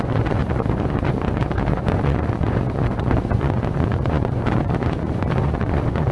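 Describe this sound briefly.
Wind rushing over a helmet-mounted action camera's microphone while riding a SYM Maxsym TL 508 maxi-scooter, with the engine running beneath it at a steady, light throttle. The wind noise is loud and even, with no revving or changes.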